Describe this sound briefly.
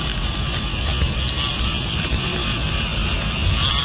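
Small electric motor of a toy electric tractor whining as it drives, its pitch wavering up and down over and over.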